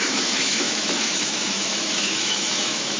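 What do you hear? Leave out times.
Bread gulab jamun balls deep-frying in oil in an iron kadai: a steady sizzle.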